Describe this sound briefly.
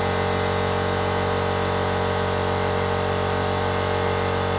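A motor running steadily at one constant speed, an even mechanical hum with a strong low drone and steady overtones.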